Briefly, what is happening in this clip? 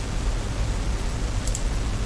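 Computer mouse clicks, about a dozen short, sharp ones at uneven intervals, over a steady low hum.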